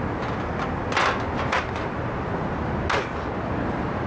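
Three sharp smacks as a wrestler strikes his opponent lying on the ground: two close together about a second in, and a third about three seconds in.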